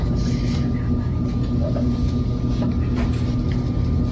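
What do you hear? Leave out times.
Electric potter's wheel running at a steady speed: a constant motor hum, with a few faint knocks as wet clay is handled.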